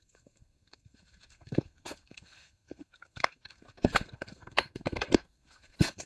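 Irregular clicks and knocks of a 1964 Cadillac power seat transmission's metal case and parts being handled and fitted back together on a wooden workbench. The taps start about two seconds in and come thickest a little past the middle.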